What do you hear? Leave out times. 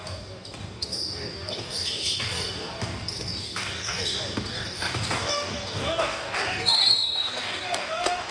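A basketball dribbling and bouncing on a hardwood gym floor during play, echoing in a large hall.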